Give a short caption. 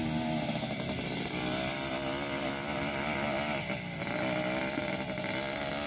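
Honda ATC250R three-wheeler's two-stroke single-cylinder engine being ridden, its revs rising and falling over and over.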